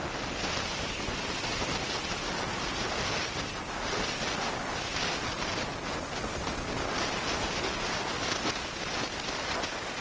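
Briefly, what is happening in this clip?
Heavy wind noise buffeting the microphone of a handlebar-mounted camera on a fast downhill e-bike ride: a loud, steady rush.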